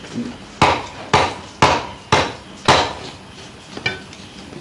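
A heavy cleaver chopping through fish onto a wooden chopping block: five sharp chops, about two a second, then one faint knock.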